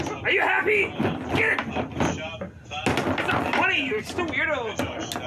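Sharp knocks of a foosball being struck by the rod figures and banging off the table's walls in fast play, the loudest cluster a little past halfway, amid excited voices.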